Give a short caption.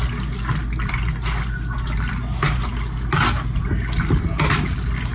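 A utensil stirring and folding sauced pasta in a baking dish, making wet squelching with irregular sharp clicks and scrapes against the dish, over a steady low hum.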